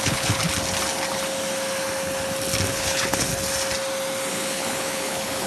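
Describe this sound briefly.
Dyson vacuum with a motorized brush head running with a steady whine as it sucks up a heap of dust, candy, coins and paper scraps from carpet. The debris rattles and crackles irregularly as it goes up the head.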